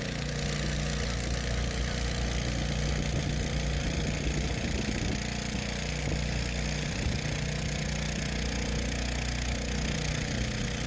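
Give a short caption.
Multirotor crop-spraying drone's propellers humming steadily as it flies low and sprays, a continuous drone with several steady low tones.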